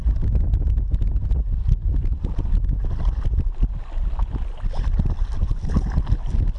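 Strong wind buffeting the camera microphone: a loud, low, fluttering rumble.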